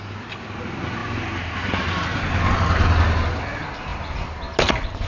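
A motor vehicle passing on the road, its rumble swelling and fading over a few seconds. Near the end there is one sharp click.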